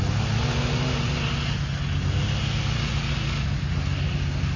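An SUV engine revving hard under load, its pitch wavering slowly up and down, as the vehicle spins its tyres in deep snow, stuck while towing a flatbed car trailer.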